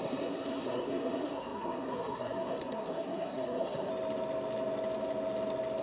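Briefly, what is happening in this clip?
Electric potter's wheel motor running with a steady whirring hum, with a few light knocks from clay and tools.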